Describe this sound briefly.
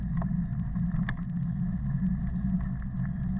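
Steady, loud low rumble of riding in the front box of a Taga cargo bike on a paved path: wind buffeting the bike-mounted microphone and the box rattling as it rolls.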